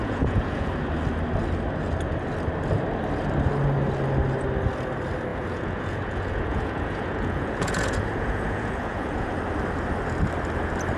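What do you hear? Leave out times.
Street traffic.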